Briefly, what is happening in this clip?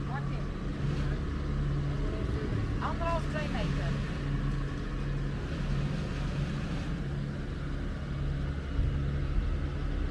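Motor yacht's engine running steadily at low speed while the boat moves slowly through a marina, a low throbbing hum under a rumble.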